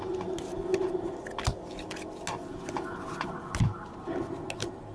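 Stack of glossy Panini Donruss soccer trading cards being flipped through by hand: soft card-on-card slides with scattered light clicks and snaps, the loudest a little before four seconds in.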